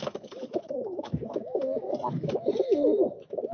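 Bird calls with a quickly wavering pitch, starting suddenly about a third of half a second in and running on without a break, with clicks and hiss mixed in.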